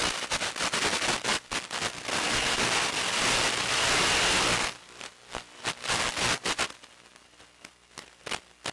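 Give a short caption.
Static from an analog 1.3 GHz FPV video receiver as the radio link breaks up: faint hiss.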